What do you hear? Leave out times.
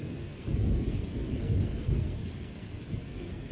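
Thunder rolling in two long peals.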